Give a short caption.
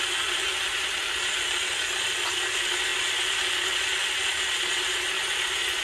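Cylinder boring bar running steadily with an even whir as it cuts the counterbore step for a sleeve in an aluminium jet-ski cylinder.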